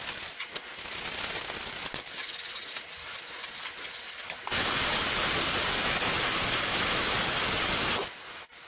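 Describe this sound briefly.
Bicycle tube part scrubbed in a stainless steel sink.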